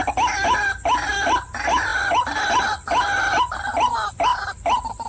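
White-breasted waterhen calling: a fast, repeated string of short notes, each sweeping up and then holding, about two to three a second, with more overlapping calls between them.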